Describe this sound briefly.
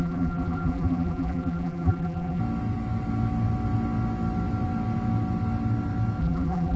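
Cabin sound of a Boeing 767-300ER climbing out after takeoff, heard from a window seat over the wing: its Rolls-Royce RB211 turbofan engines running at high thrust as a steady loud rumble, with several steady whining tones held over it.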